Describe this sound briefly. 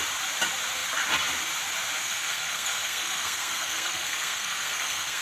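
Grated carrot frying in ghee in a pan, a steady sizzle throughout, with a few sharp clicks now and then.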